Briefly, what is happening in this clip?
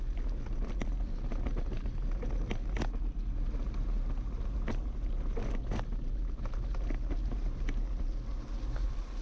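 Wind buffeting the microphone of a camera on a moving mountain bike, a steady low rumble, with frequent sharp clicks and knocks as the bike rattles over the bumpy trail.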